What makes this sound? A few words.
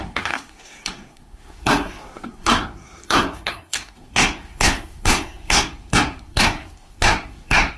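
hammer and anvil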